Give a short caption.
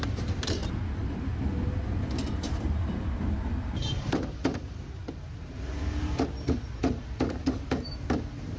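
A cleaver chopping roast meat.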